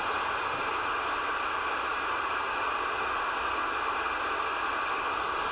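CB radio receiver putting out a loud, steady hiss of static from its speaker, with no voice on the channel.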